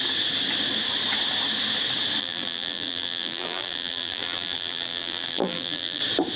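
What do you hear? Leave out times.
A steady outdoor insect chorus of crickets or cicadas.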